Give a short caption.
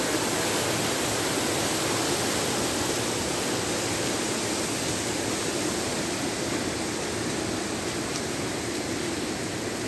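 Flooded river in spate, its rushing water making a steady, even roar.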